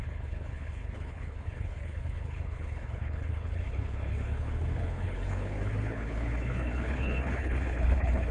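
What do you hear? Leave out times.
Motorcycle engine and road noise on a city ride: a steady low rumble.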